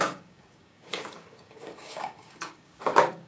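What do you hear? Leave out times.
A smartwatch's retail box being opened by hand: cardboard and packaging scraping, rustling and knocking in a string of short, irregular sounds.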